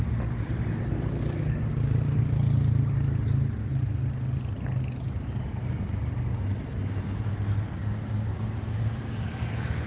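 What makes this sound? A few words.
bus engine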